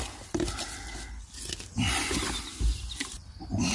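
A few sharp clicks and knocks of containers being handled while a batch of fibreglass resin is measured out, with rustling and low muffled sounds in between.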